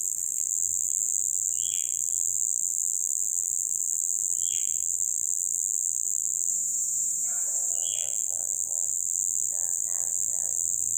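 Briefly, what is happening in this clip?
Dense chorus of crickets, a shrill, steady trill with no break.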